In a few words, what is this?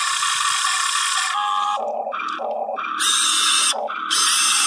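RC excavator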